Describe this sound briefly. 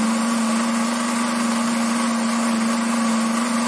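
Countertop blender running steadily, grinding dried chimichurri and lemon pepper into a fine powder, its motor holding one steady pitch.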